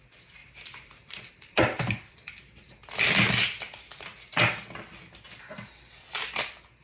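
Tarot deck being shuffled by hand: several short bursts of card rustling and slapping, the longest about three seconds in.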